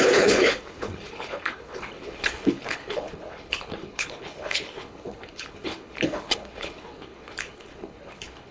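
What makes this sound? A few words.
eating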